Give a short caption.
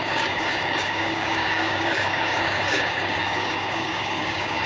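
Electric blender motor running at a steady speed, blending avocado, banana and milk into juice.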